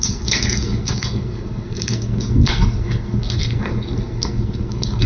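Snow crab leg shell being cracked and peeled apart by hand: scattered faint cracks and crunches of shell.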